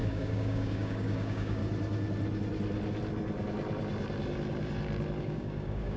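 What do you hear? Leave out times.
Agusta-Bell AB212 military helicopter, its two-bladed main rotor and twin turboshaft engines running loud and steady as it moves from a low hover into a fly-past.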